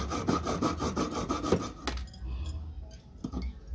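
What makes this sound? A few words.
jeweller's saw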